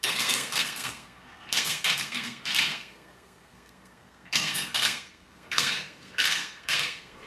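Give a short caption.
A marble rattling down a plastic marble-run tower, clattering through its tubes and turns in sharp bursts.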